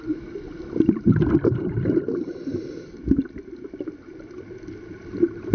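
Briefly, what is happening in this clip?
Scuba breathing heard underwater.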